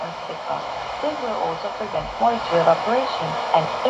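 Retekess TR618 portable radio's speaker playing a shortwave broadcast, tuned to 15770 kHz: a voice comes through under steady static hiss.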